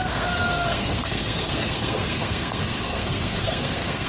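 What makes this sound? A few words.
rooster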